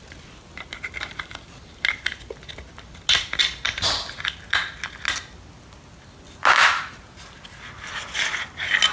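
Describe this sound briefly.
Metal clicks, rattles and scrapes as the trigger pack of a Type 97 rifle is worked loose by hand, with no tools, and lifted out of the receiver.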